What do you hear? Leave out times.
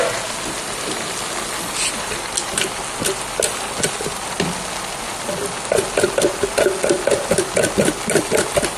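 Steady sizzle of shrimp and canned jackfruit cooking in a pot on the stove.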